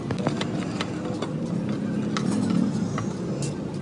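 Steel rod knocking and scraping against a crucible of molten metal as the melt is stirred and skimmed, with a sharp knock just after the start and another near the end, over a steady low hum.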